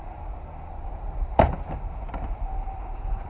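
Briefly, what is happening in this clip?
Several light clicks and knocks from the retractable roller luggage cover of an Opel Insignia Country Tourer estate being handled by its grab handle.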